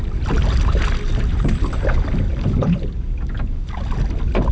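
A hooked trout splashing and thrashing at the surface beside the boat as it is drawn in to the landing net, with irregular splashes over a steady low wind rumble and water lapping against the hull.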